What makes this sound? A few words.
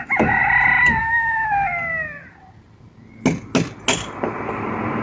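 rooster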